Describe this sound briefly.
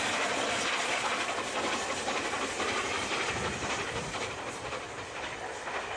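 LNER A4 Pacific steam locomotive 60009 'Union of South Africa', a three-cylinder 4-6-2, passing at speed.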